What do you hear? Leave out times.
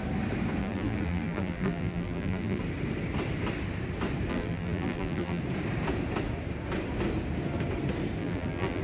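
KRL commuter electric train running across a steel-and-masonry railway bridge, a steady booming rumble with wheels clacking over the rail joints. Brief thin wheel squeals come and go several times.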